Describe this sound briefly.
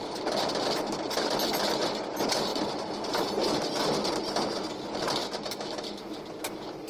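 1988 GMC one-ton pickup heard from inside the cab while driving: its small-block V8 running under road noise that builds gradually, with sharp knocks and rattles from the loose cab, including the driver's door.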